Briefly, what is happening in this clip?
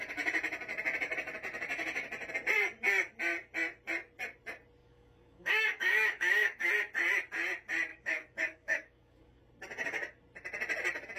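Havoc Calls Villain duck call blown through a contest-style mallard calling routine: series of loud quacks, some drawn out and some in fast runs of short notes, broken by a few brief pauses.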